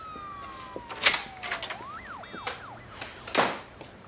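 A door hinge creaking in long, thin squeaks: one slow falling squeak, then several irregular rising and falling ones. There is a short knock about a second in, and a louder thud near the end as the door shuts.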